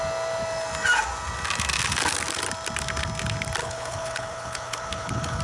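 Electric hydraulic log splitter running with a steady hum as its ram forces a log onto the wedge. The wood gives a sharp crack about a second in, then splinters loudly for about a second, followed by a run of small crackles as the log splits apart.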